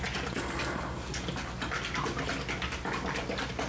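Plastic buttermilk bottle being shaken and handled: a faint run of irregular clicks and taps.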